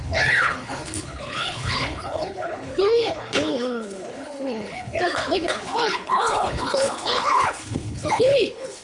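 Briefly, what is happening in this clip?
Children's excited voices, shouting and squealing over each other, with scattered short sharp knocks.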